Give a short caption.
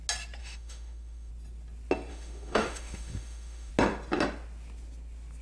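Kitchen dishes knocking and clinking: a small ceramic bowl, a serving spoon and plates handled while rice is scooped and turned out onto the plates, in a scatter of separate knocks.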